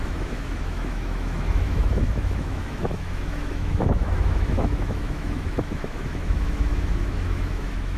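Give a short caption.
Storm wind rumbling on the microphone: a heavy, steady low rumble with a few brief louder gusts.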